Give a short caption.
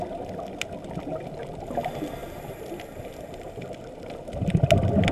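Underwater recording of a diver breathing through a scuba regulator.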